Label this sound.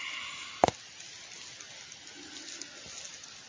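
leaves rustling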